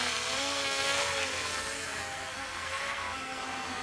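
DJI Mavic Pro quadcopter hovering high overhead, its propellers giving a faint steady hum whose pitch wavers slightly as the motors hold position.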